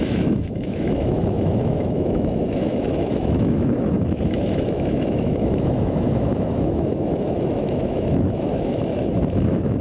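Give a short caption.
Loud, steady rush of wind buffeting an action camera's microphone on a fast downhill run over packed snow.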